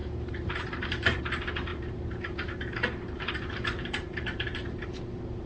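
Long-haired Chihuahua puppy chewing and pawing at a plush toy: bursts of quick small clicks and scratches, starting about half a second in and dying away near the end.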